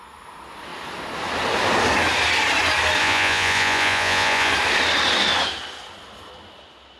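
DB Intercity 2 double-deck passenger train passing close by at speed: the rushing wheel and rail noise swells over a couple of seconds, stays loud for several seconds, then drops off sharply as the last coach goes by.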